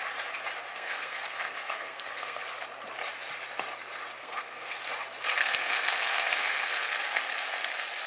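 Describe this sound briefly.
Glass noodles, pork, onion and peppers stir-frying in a spicy sauce in a frying pan.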